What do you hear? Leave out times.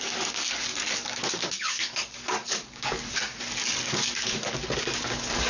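Latex 260 twisting balloons squeaking and rubbing against each other as they are twisted and locked into ear twists: a run of irregular squeaks and crackles.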